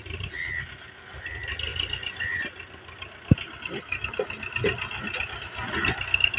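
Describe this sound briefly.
Tractor engine running as the front-loader bucket pushes a pile of soil, with clanks and rattles from the loader.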